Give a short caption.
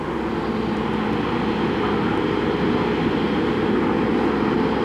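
Heavy diesel engines of a Liebherr R 9350 mining excavator and a Komatsu HD785-7 haul truck running with a steady, deep drone.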